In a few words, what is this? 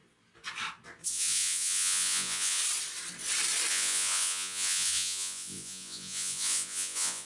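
aluminium foil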